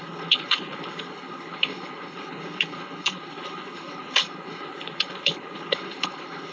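Computer keyboard keystrokes: about a dozen separate, irregularly spaced clicks as a command is typed slowly.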